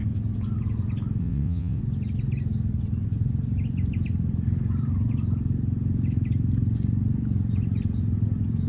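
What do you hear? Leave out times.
Small birds chirping over and over, short high calls with a few lower whistles, over a steady low background rumble.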